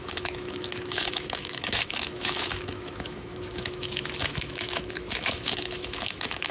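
Foil wrapper of a trading-card pack crinkling and tearing as it is handled and opened, a dense run of sharp crackles.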